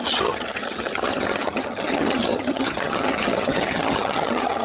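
Mountain bike descending fast over a rough dirt and stony trail: rapid rattling and clatter from the bike, with frequent short knocks, over the steady rush of tyres on dirt.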